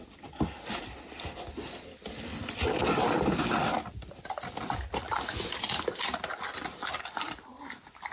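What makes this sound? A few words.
cardboard box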